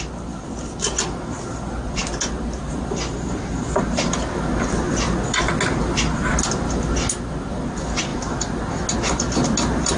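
Small clicks and taps of metal and plastic parts being handled as a carburetor is fitted back onto a small brush-cutter engine, over a steady low hum.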